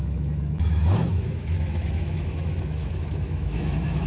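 Classic cars' engines rumbling loudly as they drive slowly past, with a short burst of louder engine noise a little over half a second in.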